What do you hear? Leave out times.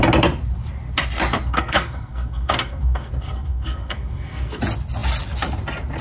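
Scattered small metallic clicks and clinks of a nut being finger-threaded onto the bolt of a rear lateral arm brace and the brace being shifted by hand.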